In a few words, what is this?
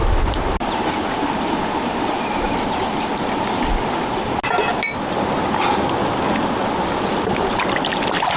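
river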